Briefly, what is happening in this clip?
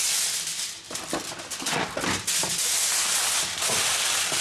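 Aluminium kitchen foil crinkling and rustling as a sheet is handled and pressed loosely down over a baking dish.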